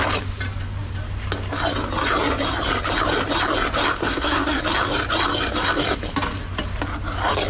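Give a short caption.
A spoon scraping round the bottom of a pot, stirring thick milk-and-sugar pera as it cooks down.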